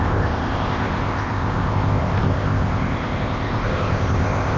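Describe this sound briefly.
City road traffic with a motor vehicle's engine running steadily close by: a low, even engine hum over a general wash of street noise.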